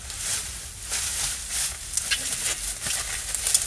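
Plastic bubble wrap crinkling and rustling as it is pulled and unwrapped by hand, with a sharp click near the end.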